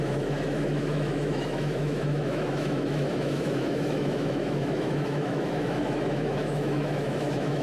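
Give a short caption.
Loaded freight hopper wagons rolling past close by: a steady, loud rumble of steel wheels on the rails with an even low hum underneath.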